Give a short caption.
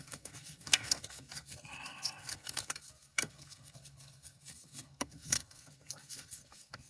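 A new brake light switch being turned by a gloved hand into its threaded bracket at the brake pedal: scattered small clicks and ticks with brief rubbing sounds, fairly quiet.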